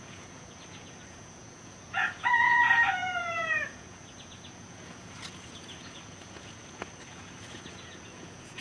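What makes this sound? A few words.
rooster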